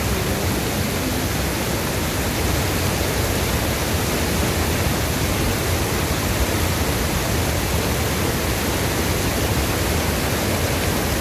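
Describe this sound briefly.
Steady rush of water in a small, fast-flowing river, an even hiss with no change throughout.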